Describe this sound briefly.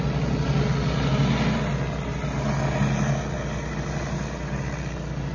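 Pressure washer running steadily under load, with the hiss of water spraying from a rotary surface cleaner being pushed across concrete.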